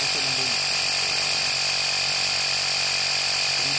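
Workzone Titanium 20V cordless air compressor (tyre inflator) running steadily while it pumps up a car tyre, its motor and piston pump giving an even, unbroken hum and whine.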